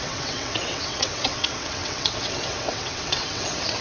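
Scattered small, sharp clicks and ticks as hands work a rubber power steering hose and its fittings into place.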